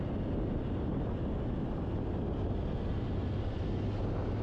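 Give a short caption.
Wind buffeting the microphone on a moving motorcycle, with the motorcycle's engine running steadily underneath.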